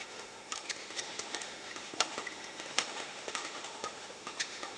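Badminton rally: sharp cracks of rackets striking the shuttlecock about once a second, with lighter taps between.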